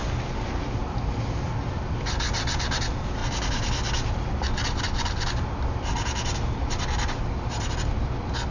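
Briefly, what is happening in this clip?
Felt-tip permanent marker writing on the label of a plastic gallon jug, a series of short strokes with brief pauses between them.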